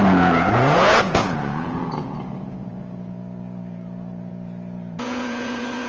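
Ford Fiesta rally car engine revving up and down hard while drifting, with tyre noise and a loud crack about a second in as the wheel smashes against the wall. After that a steady low hum, and near the end a burst of glitchy static.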